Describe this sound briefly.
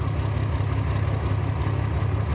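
Diesel truck engine idling through a chrome exhaust pipe with a Master Power muffler, a dry exhaust note.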